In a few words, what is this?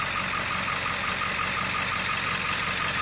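diesel engine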